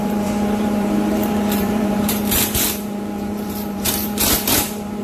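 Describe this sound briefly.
A steady machine hum in a metalworking shop.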